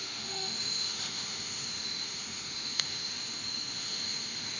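E88 toy camera drone's propellers and small motors running steadily as it hovers, a buzzing hum with a thin, steady high whine. A single sharp click a little past two and a half seconds in.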